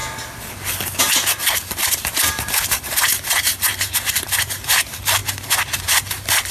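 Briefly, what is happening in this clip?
Bicycle Rider Back playing cards handled as the deck is cut and split into packets.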